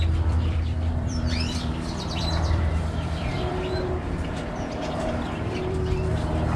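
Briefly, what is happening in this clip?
Domestic pigeons cooing in their cages.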